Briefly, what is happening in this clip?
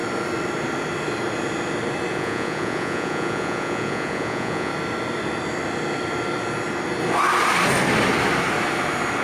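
Steady hum of an air-conditioning plant room's running pumps and machinery, with several steady tones held throughout.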